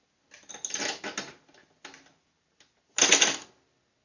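Wheel hub being wiggled and pushed onto the splined axle shaft of a Snapper rear-engine rider by hand: scattered scraping and clicks of the parts working together, with one louder brief rasp about three seconds in.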